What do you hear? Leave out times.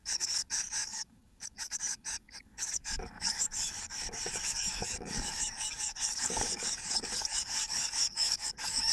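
Nest-box tit chicks begging: a constant high-pitched, rapid chittering of many overlapping calls.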